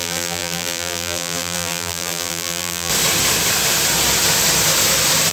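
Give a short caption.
DM 50 drum mix asphalt plant running: a loud, steady mechanical din of the burner, rotating dryer drum and conveyors.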